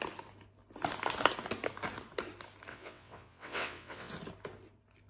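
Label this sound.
chip bag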